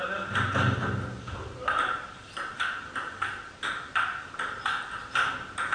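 Table tennis rally: the celluloid ball clicking off paddles and the table, two to three hits a second, each click with a short ring.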